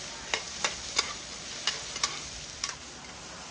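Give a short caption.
Fried rice stir-frying in a steel wok: a steady sizzle, with frequent sharp clanks of the metal spatula scraping and striking the pan.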